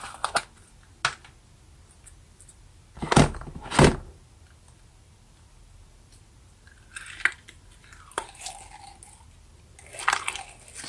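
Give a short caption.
Small polystyrene foam beads crackling and rattling as they are scraped out of plastic jars with a plastic spoon into a plastic tub of slime, with the plastic jars being handled.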